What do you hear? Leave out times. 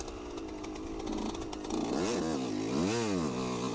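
2003 Yamaha YZ125 single-cylinder two-stroke engine revving as the bike is ridden on a motocross track.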